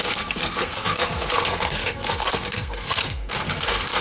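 Baking paper crinkling and rustling in quick, irregular crackles as it is handled and peeled back from a rolled sponge cake.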